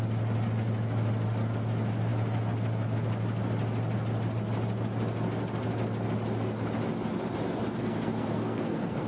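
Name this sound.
combine harvester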